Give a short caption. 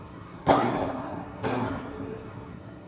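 Padel rally.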